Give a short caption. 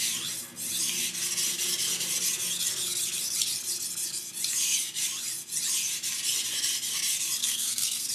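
Steel knife blade stroked back and forth on a wet 1000-grit whetstone, a steady gritty scraping that swells and fades with each stroke, raising a burr on the first side of the edge.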